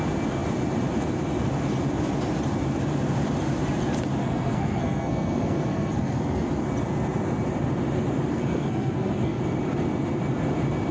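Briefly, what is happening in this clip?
Jet airliner cabin noise while taxiing, heard from inside: the engines' steady rumble and hiss, with a faint thin steady whine above it.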